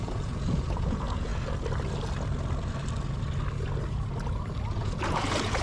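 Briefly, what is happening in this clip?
Steady low rumble of an outboard motor running on a small fishing boat, with wind on the microphone.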